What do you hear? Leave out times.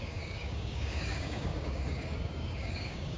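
Double-stack intermodal freight train's well cars rolling past close by: steady wheel-on-rail rumble from the passing train.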